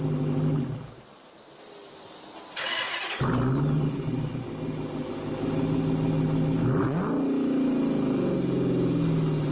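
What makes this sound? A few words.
car exhaust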